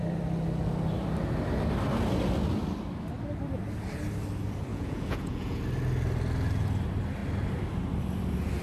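Road traffic on a highway: vehicle engines running and passing by, one swelling past about two seconds in. Voices are talking, and there is one sharp click about five seconds in.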